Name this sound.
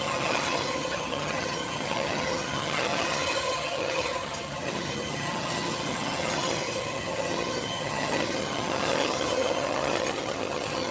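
freight train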